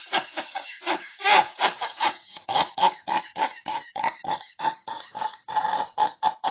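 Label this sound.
laughter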